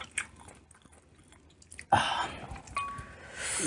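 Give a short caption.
Close-miked eating sounds of shrimp and mussels: biting and wet chewing in short bursts.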